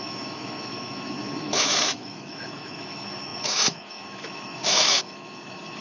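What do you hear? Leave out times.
Welding on a steel hot-rod frame.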